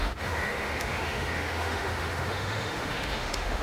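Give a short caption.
Steady rush of running stream water.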